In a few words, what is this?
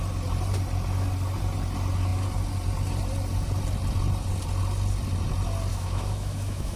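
diesel engine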